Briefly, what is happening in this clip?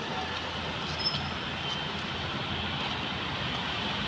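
Steady road traffic.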